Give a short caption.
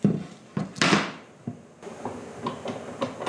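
Steel bar clamps being handled on an oak slab.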